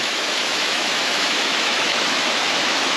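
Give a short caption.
The Gütersteiner waterfall rushing with a dense, steady roar of falling water, running full.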